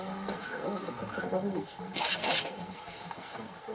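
Low, indistinct murmuring human voices, with a couple of short rustling noises about halfway through.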